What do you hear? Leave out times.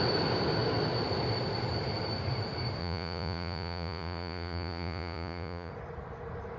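Freight train of tank wagons rolling past on the rails, with a steady high-pitched wheel squeal over the rumble of the wheels.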